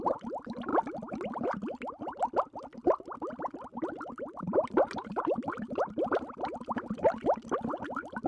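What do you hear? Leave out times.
A continuous bubbling, water-like sound: a rapid, dense stream of short rising plops, muffled, with little high end.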